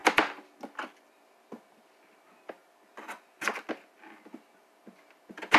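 Chef's knife cutting through whole raw potatoes and knocking on the cutting board: about eight sharp chops at uneven intervals, the loudest near the end.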